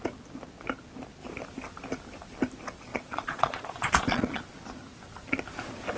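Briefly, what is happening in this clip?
Close-miked mouth sounds.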